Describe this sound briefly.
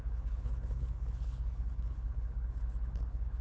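A vehicle's engine running with a steady low rumble, heard from inside the vehicle, with a few faint clicks.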